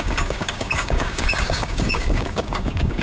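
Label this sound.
horse hooves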